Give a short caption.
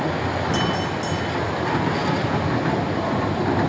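Small mall kiddie train ride running along its circular track: a steady rolling rumble with no distinct clicks or whistles.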